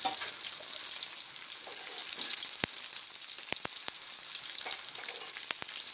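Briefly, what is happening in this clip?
Masala-coated parrot fish pieces shallow-frying in hot oil in a pan.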